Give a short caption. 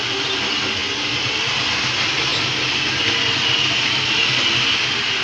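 Model train of a CC 72001 diesel locomotive running on its layout track: the steady whirr of the locomotive's small electric motor and gearing, with the wheels rolling over the rails.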